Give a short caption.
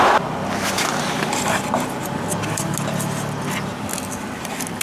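Small plastic clicks and light rattles of a halogen headlight bulb and its wiring plug being handled.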